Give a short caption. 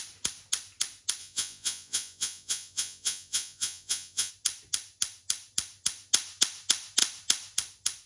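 Tesla coil sparking.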